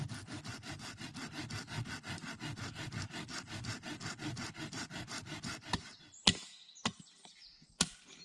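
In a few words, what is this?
saw and hatchet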